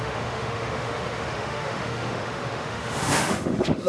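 Steady outdoor rushing noise with no voices, then a short whoosh about three seconds in, like an editing transition effect.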